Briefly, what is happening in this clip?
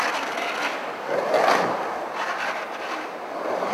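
Skateboard wheels rolling on the concrete of a large full pipe.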